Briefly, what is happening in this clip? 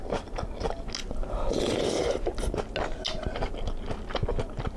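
Close-up eating sounds of a mukbang meal of seolleongtang with rice and side dishes: steady chewing with many small crunches and clicks, right at a clip-on microphone.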